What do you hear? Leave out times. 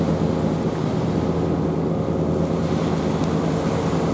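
A steady low engine drone with several held tones, over a wash of wind and surf.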